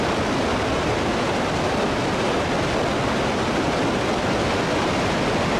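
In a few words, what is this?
waterfall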